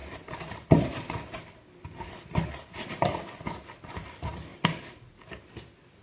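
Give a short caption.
A hand slapping and beating soft, sticky bread dough in a plastic bowl.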